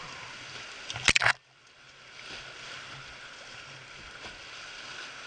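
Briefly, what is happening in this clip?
Rushing river rapids and paddle splashes around a whitewater kayak.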